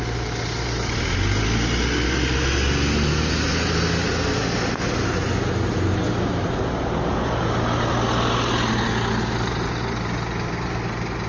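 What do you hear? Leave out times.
Scania OmniLink single-deck bus's diesel engine idling steadily.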